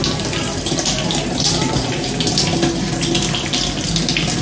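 Kitchen tap running into a sink, the stream splashing unevenly as potatoes are washed under it.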